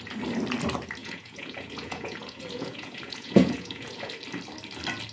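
Wooden spoon stirring thick curry gravy in an aluminium pot, a wet sloshing and scraping, then the gravy bubbling. There is a single knock about three and a half seconds in.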